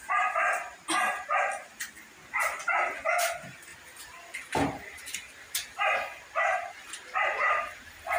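A small dog barking repeatedly in quick bursts of two or three high yaps. There is one sharp knock about halfway through.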